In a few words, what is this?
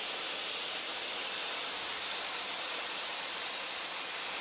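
steam locomotive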